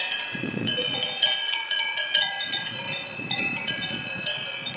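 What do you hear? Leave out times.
Many cowbells on grazing cattle clanking and ringing irregularly, their tones overlapping.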